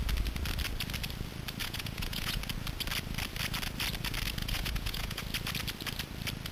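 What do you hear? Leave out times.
Snowboard sliding and scraping over packed, tracked snow, a faint continuous rough scratching with a low wind rumble underneath.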